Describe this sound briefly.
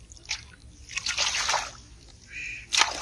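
Hands splashing and sloshing in shallow muddy water in several short bursts.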